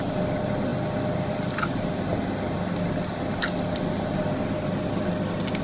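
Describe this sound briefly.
Scattered small clicks and taps of wire ends and a tool being worked into the terminals of a solar charge controller, over a steady low electrical hum.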